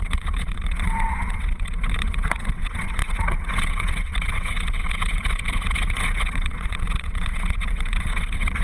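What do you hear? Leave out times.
Mountain bike rolling down a loose stone track, heard through a bike-mounted camera as a steady, loud noise of tyres on stones, frame rattle and wind on the microphone.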